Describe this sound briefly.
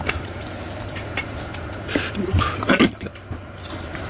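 Metal impact-wrench parts being handled on a workbench: a few light clicks.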